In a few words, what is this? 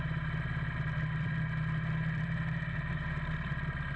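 motorcycle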